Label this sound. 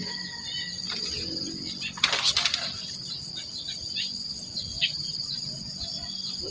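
birds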